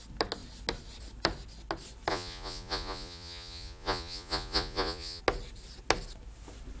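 Chalk writing on a chalkboard: a quick run of sharp, irregular taps and short scrapes as the letters are stroked, stopping about six and a half seconds in.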